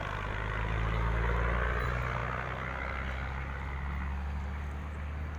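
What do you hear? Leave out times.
A motor vehicle passing on the road.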